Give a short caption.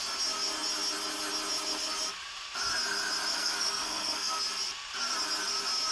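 Angle grinder grinding spring steel from an old leaf spring. Its whine wavers in pitch, with several brief lulls.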